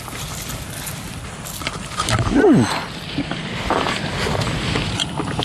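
Scattered clicks and rustling from handling fishing gear and a freshly landed bass on grass. About two seconds in there is a loud thump, then a short sound that slides down in pitch.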